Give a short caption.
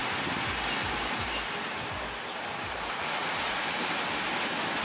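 Ocean surf washing onto the beach in a steady rush that swells and eases as the waves come in.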